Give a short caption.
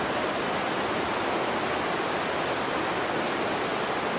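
Steady, even rushing of flowing water with no breaks or changes.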